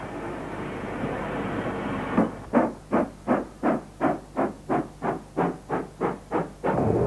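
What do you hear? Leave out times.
Steam locomotive: a steady hiss of steam.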